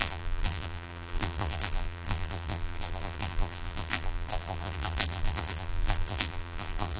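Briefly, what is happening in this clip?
Touch-typing on an Apple Magic Keyboard for the iPad Pro, its scissor-switch keys giving a quick, irregular run of soft clicks. A nice quiet keyboard.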